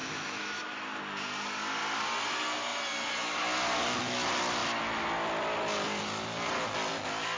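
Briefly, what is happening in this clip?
A burnout car's engine held at high revs, its pitch rising and falling as the throttle is worked, over the steady hiss and squeal of the tyres spinning in place.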